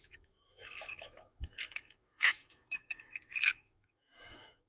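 Scattered light metallic clinks and taps of a bolt and hand tools handled against a steel truck frame rail, with a dull thump about one and a half seconds in; the sharpest clinks come a little past halfway.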